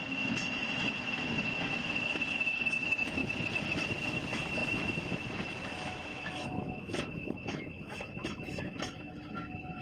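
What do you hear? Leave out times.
Class 40 diesel-electric locomotive passing slowly at close range. Its English Electric 16-cylinder engine's rumble grows as it draws near, under a steady high whistle that slowly falls in pitch, typical of the class's turbochargers.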